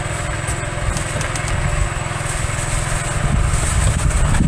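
A small boat's motor running steadily, a low pulsing drone. Near the end there are a few louder dull bumps from clothing brushing the microphone.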